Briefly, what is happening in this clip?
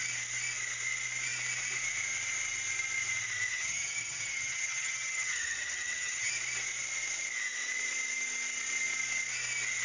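Small electric RC model helicopter (an Apache model) in flight: a steady high motor whine that wavers slightly in pitch, over rotor hiss and a low hum.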